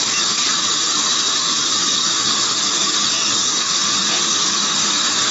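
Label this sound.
dental suction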